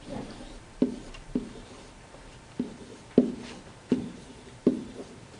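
Pen or stylus knocking on a touch-screen surface as words are handwritten: about eight short, sharp taps at uneven intervals, roughly one a second, each pen-down stroke making a dull click.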